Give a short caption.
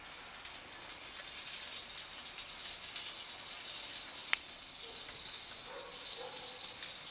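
Pasta sheeter running with a steady hiss while a sheet of egg-pasta dough is fed through its stainless-steel rollers.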